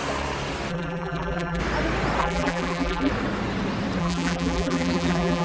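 Road traffic passing close by: tyre noise and engine hum from cars on a multi-lane road. Over the last couple of seconds a coach bus's engine hum grows louder as the bus draws alongside.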